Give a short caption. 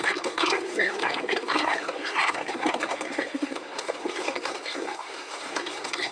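Nylon dome-tent fabric rustling and crinkling as the tent is taken down and folded, with scattered clicks and knocks.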